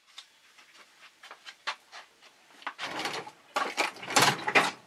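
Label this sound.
object handling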